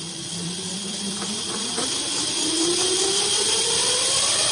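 The two electric motors of an eClimax class A locomotive truck spin up under a Sabertooth 2x60 motor controller as the throttle is opened. Their whine rises steadily in pitch and gets louder.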